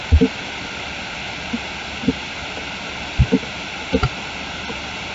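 Soft clicks of a computer mouse and keyboard, a few quick pairs spread over several seconds, over a steady hiss.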